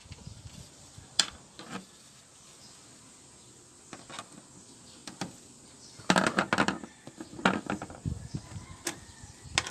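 Plastic push-in clips on a Nissan Navara's front grille being pried and popped with a flat screwdriver: scattered sharp clicks, with a busier run of clicks and scraping about five and a half to six and a half seconds in.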